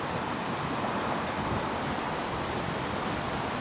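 A cricket chirping steadily, short high chirps repeating at an even rate of about two to three a second, over a steady background hiss.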